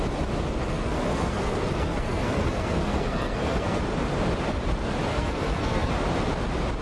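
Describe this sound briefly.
Strong wind buffeting the microphone over the steady rush of rough surf breaking on a sandy beach.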